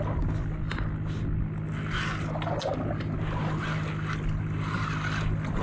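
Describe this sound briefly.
Boat's Suzuki 140 outboard idling with a steady low hum, with a few light knocks over it.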